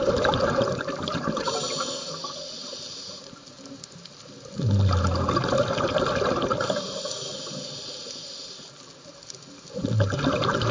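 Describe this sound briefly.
Scuba diver breathing underwater through a regulator.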